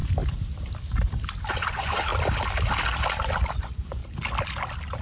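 Hands sloshing and splashing through shallow muddy water while groping for catfish, in uneven bursts of small splashes, with a catfish grabbed near the end.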